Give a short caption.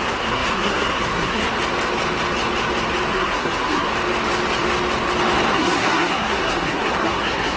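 Class 35 Hymek diesel-hydraulic locomotive's Maybach V16 diesel engine idling while the locomotive stands, a steady drone with a held hum.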